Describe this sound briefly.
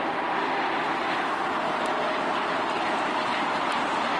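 Jet airliners taking off: a Boeing 777 freighter's twin turbofans at takeoff thrust, with a whine that slowly falls in pitch.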